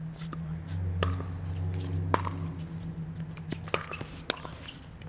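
Pickleball paddles striking the ball in a rally: a series of sharp pops about a second apart, the second the loudest, over a steady low hum.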